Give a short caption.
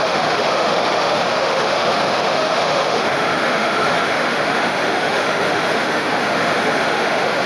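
Torrential cloudburst rain pouring onto flooded pavement and standing water: a loud, dense, steady hiss of splashing drops.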